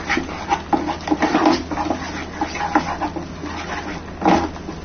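Spatula scraping and stirring a thick masala paste frying in a kadai: a string of short, irregular scrapes, the loudest about four and a half seconds in.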